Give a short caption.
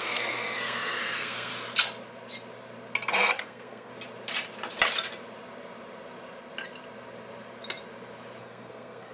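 Jeweler's soldering torch flame hissing steadily.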